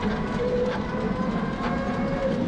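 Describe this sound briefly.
Battery-powered auto-rickshaw driving along.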